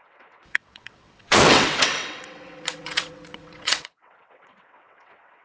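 A single shot from a Carcano M91/41 bolt-action rifle (6.5×52mm Carcano) about one and a half seconds in, with a ringing tail, followed by several sharp metallic clicks of the bolt being worked to chamber the next round.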